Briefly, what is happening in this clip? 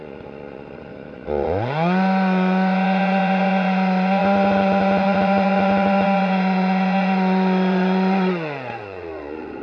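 Stihl two-stroke chainsaw idling.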